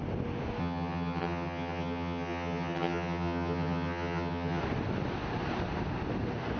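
Wind rumbling on the microphone over the steady wash of Baltic Sea surf breaking on a sandy beach.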